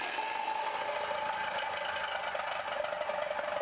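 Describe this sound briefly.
Cordless reciprocating saw cutting through a metal car exhaust tailpipe, a loud steady sawing buzz.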